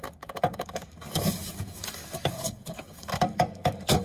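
Small clicks and rattles of a car's automatic transmission computer being pushed back in its metal mounting bracket against its retaining clips, with a quick cluster of clicks near the end.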